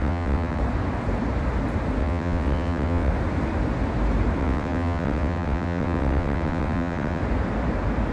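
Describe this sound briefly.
Steady outdoor city ambience: a constant rumble of distant road traffic, with a few faint, short high chirps now and then.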